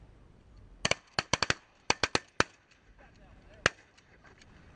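A volley of shotgun blasts from several duck hunters firing at once: about ten shots crowded into a second and a half, then a single last shot about a second later.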